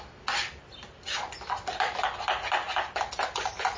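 A spoon stirring thick yeast starter dough in a small metal pot, scraping and knocking against the sides in quick strokes, about four or five a second from just over a second in.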